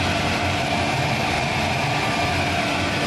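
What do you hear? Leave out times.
Egg tray drying line running: a loud, steady machine drone from the metal drying oven's belt-driven centrifugal hot-air fan and its motor, with a low hum and a faint high whine held throughout.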